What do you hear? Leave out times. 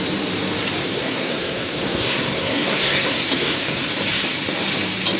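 Chicken, carrot strips, onion and garlic sizzling in oil in a steel wok as they are stir-fried, with a metal spatula scraping and clinking against the pan at irregular moments.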